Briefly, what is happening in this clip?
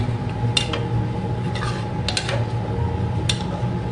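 Metal spoon stirring chunks of potato and aubergine in an aluminium pressure cooker, scraping and clinking against the pot at irregular moments.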